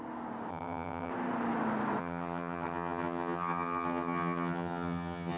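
A car passing by fast: an engine note falls steadily in pitch while the rush of noise swells to a peak and fades away, followed by two short knocks near the end.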